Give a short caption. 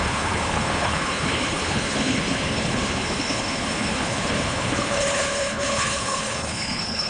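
Class 142 Pacer diesel multiple unit pulling away along the platform, with high ringing tones from the wheels and a cluster of high tones shortly before a break in the sound. After the break.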